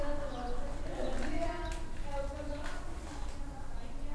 Convento de S.Francisco Carreira de S.Francisco 7O5O-16O Montemor-o-Novo - Convento
Montemor-o-Novo, Portugal, 21 June